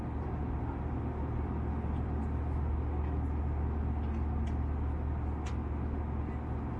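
Airbus A320 cabin noise: a steady low drone, with a faint click about five and a half seconds in.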